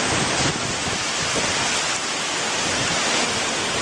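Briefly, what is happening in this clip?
Tall waterfall rushing steadily, a dense, even roar of falling water.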